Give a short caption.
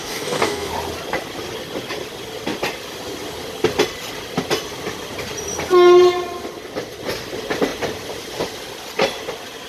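Passenger train running, heard from an open coach door: a steady rumble with wheels clicking irregularly over rail joints.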